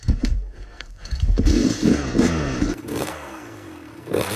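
Yamaha YZ250 two-stroke dirt bike engine revving up and down repeatedly as the bike rides over snow, with a few knocks and clattering in the first second.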